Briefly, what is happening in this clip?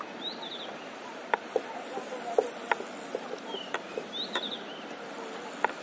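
Small wavelets lapping against a paddleboard at water level: irregular sharp clicks and plinks over a steady watery wash. A bird chirps in short bursts of three or four high notes a few times.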